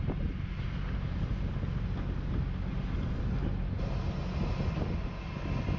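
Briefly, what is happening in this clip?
John Deere combine running close by, unloading wheat from its auger into a grain trailer: a loud, steady engine drone with the rush of the machinery over it.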